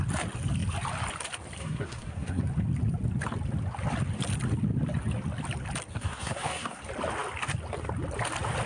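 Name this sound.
wind and waves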